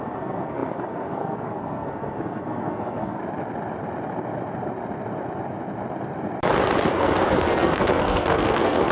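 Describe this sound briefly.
Outdoor sound from phone recordings near a fireworks blast site. First there are vehicle sounds.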